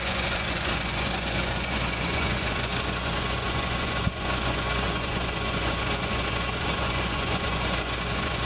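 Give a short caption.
Tractor engine running steadily at a constant speed, a deep even hum that does not change.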